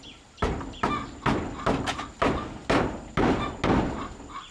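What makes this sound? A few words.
tool strikes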